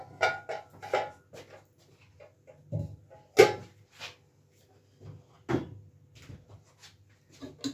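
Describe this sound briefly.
Steel ladle stirring milk in a stainless steel saucepan, clinking and scraping against the pan in irregular bursts.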